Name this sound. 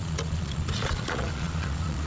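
road traffic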